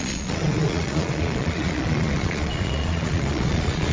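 Steady outdoor background rumble, like distant city road traffic, with no distinct events.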